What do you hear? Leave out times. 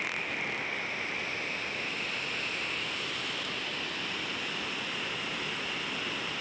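Steady, unbroken rush of a large waterfall and the white-water rapids below it, Upper Mesa Falls on the Henrys Fork of the Snake River.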